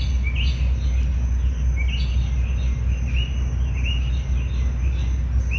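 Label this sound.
chirping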